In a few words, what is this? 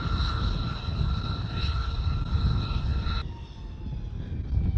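jet engine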